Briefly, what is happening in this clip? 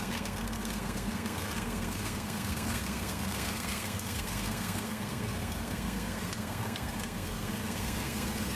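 Minced meat and sliced onions sizzling as they fry in a pan.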